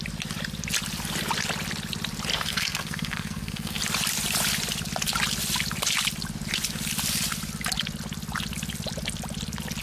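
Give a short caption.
Ditch water splashing and sloshing in irregular bursts as hands work through it to catch fish, over a steady low hum.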